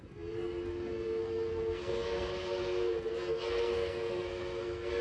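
Steam whistle of NSW 59 class 2-8-2 locomotive 5917, held in one long steady blast of about five seconds: a chord of several tones with a hiss of steam behind it.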